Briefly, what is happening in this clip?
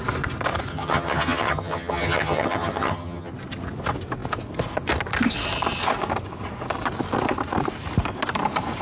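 Release paper being peeled off Vycor Pro self-adhered flashing tape and the tape pressed down by hand, with irregular crackling and crinkling of the paper and rustling of the house wrap.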